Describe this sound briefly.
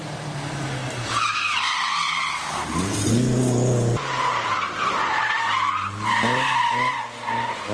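Historic rally cars driven hard one after another on a loose gravel stage. The engines rev up and down through the gears, and gravel crunches and sprays under the sliding tyres.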